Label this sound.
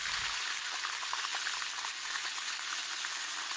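frying oil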